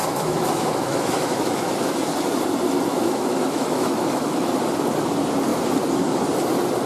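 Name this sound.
freight train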